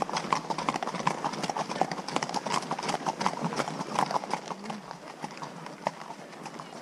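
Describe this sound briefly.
Haflinger horses walking in a group, their hooves clip-clopping in a dense, irregular patter on a forest track, heard from the saddle.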